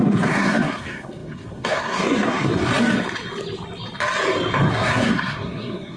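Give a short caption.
Long metal ladle stirring a large pot of beef rezala, three stirring strokes through the meat and gravy.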